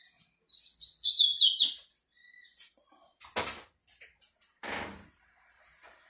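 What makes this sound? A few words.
seedeater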